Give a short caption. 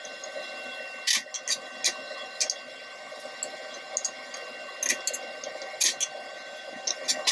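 Scattered clicks and taps of a utensil against a plate and a frying pan while shallots are scraped into the pan and stirred.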